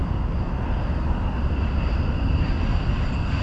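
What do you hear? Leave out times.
Steady outdoor rumble and hiss.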